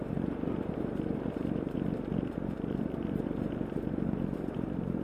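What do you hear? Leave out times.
Road and engine noise heard from inside a moving car, a steady rumble.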